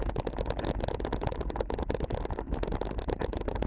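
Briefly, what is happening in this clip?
Steady wind rush and rattling from a camera on a mountain bike riding fast down a bumpy dirt trail, with constant small knocks and clatter from the bumps.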